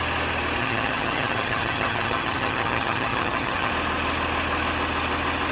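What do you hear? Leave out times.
Freightliner side-loader garbage truck's diesel engine running steadily at low speed.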